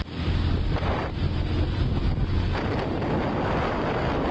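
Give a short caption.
Wind buffeting the microphone while riding a motorcycle through town traffic, over the steady rumble of motorbike engines.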